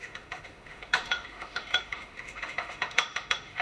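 Metal spoon stirring a runny sauce in a small glass bowl, clinking against the glass over and over at an irregular, quick pace.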